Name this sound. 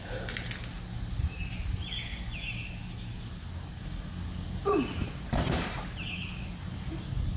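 pool float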